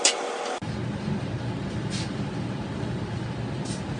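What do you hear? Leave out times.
Angle grinder released after grinding steel, its whine falling quickly as the disc spins down.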